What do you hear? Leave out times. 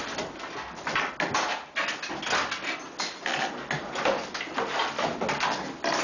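Interior demolition by hand: hammers and pry bars striking and tearing at plaster and lath walls, a dense, irregular run of knocks and cracks with wood and debris clattering down.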